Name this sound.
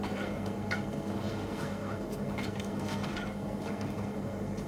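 spatula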